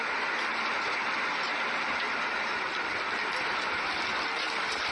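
Hydra mobile crane working under load as it lifts an overturned tipper truck upright: a loud, steady mechanical noise with faint clicks.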